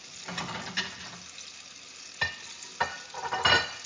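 Apple fritters deep-frying in a pot of oil, a steady sizzle. A few sharp clicks and rustles come over it: one about a second in, two around the middle, and the loudest near the end.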